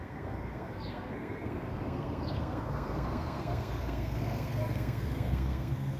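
A motor vehicle passing close by on the street, its engine and tyre noise growing steadily louder, then cut off suddenly near the end.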